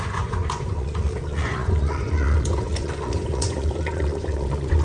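Water pouring and splashing steadily, with a low rumble underneath.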